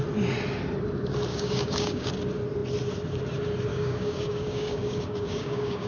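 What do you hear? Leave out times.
Irregular rustling and light clicks of camping gear being handled and packed, over a steady unchanging hum.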